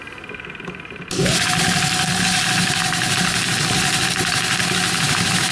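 Small hobby rock tumbler switched on with a click about a second in, then running steadily: the motor's steady tone under the dense rattle and wash of stainless steel pellets, coins and water churning in the plastic barrel. The barrel is turning at a speed too fast for coins.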